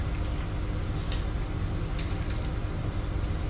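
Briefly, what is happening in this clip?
Hands handling a cardboard shipping box and the plastic bubble wrap inside it.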